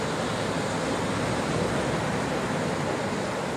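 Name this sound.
ocean waves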